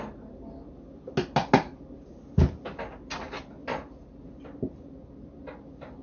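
Cardboard pancake-mix box being handled: a scatter of light taps and knocks, with one duller thump about two and a half seconds in.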